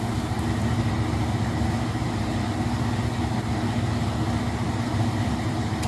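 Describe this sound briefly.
Ford F-150 pickup truck's engine running at a low idle, a steady low hum.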